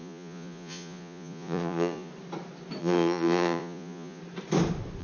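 Kitchen clatter: several knocks and rattles of things being handled, in clusters about one and three seconds in, then a sharper knock, over a steady low hum.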